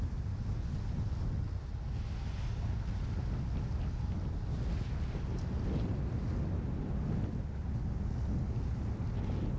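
Wind buffeting the microphone in a steady low rumble, over choppy water washing against a pier.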